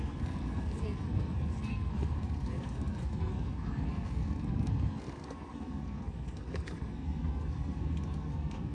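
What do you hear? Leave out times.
Wind rumbling on the microphone over the running engine noise of a boat moving across open water.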